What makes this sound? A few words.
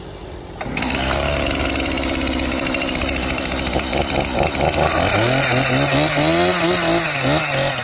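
chainsaw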